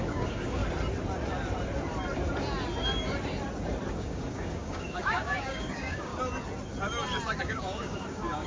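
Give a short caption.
Vintage BMT Standard subway car running, a steady loud low rumble of wheels and motors that eases slightly as it moves along the station platform.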